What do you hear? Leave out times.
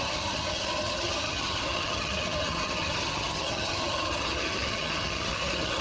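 A Zipper carpet agitator scrubbing a carpet, its brush motor running with a steady whir throughout, with a few faint low bumps.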